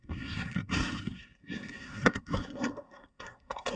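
Handling noise from a plastic toy car body gripped and turned in the hands: bursts of rubbing and scraping with a sharp click a little over two seconds in, then a few light clicks near the end.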